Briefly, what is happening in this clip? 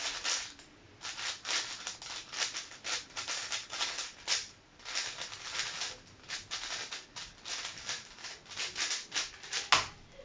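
A 5x5 speed cube being turned fast: rapid plastic clicking and clacking of the layers in irregular flurries.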